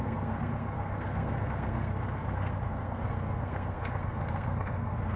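Light touring aircraft's engine running steadily, an even low note that neither rises nor falls.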